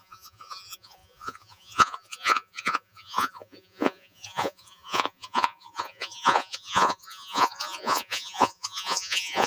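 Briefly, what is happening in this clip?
Pieces of a broken baked-clay saucer bitten and chewed close to a clip-on microphone.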